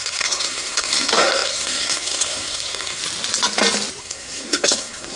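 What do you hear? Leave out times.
Small fish sizzling in hot mustard oil in a steel kadai, the hiss thinning out as the fried fish are lifted out. A metal spatula scrapes and clinks against the pan and a steel plate.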